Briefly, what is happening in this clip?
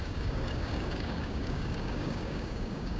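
Wind buffeting the microphone: a steady, loud rushing noise that is heaviest in the low rumble, without a break.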